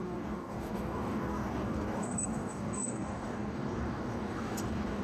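Steady road traffic noise from cars passing on a multi-lane road.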